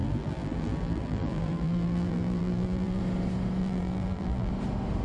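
Classic Range Rover's V8 engine heard from inside the cabin under way, its drone rising slowly in pitch from about a second in as the vehicle gathers speed, over a low road rumble.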